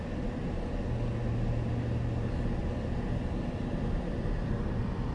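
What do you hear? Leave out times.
Steady road and engine noise heard inside the rear cabin of a moving limousine.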